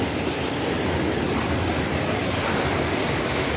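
Shallow surf washing up over wet sand at the water's edge, a steady rushing wash with no distinct breaks.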